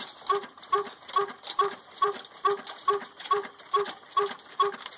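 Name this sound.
stationary engine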